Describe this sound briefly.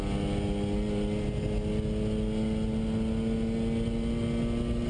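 In-cabin sound of a Mazda RX-7 FD3S's twin-turbo 13B rotary engine pulling hard under throttle.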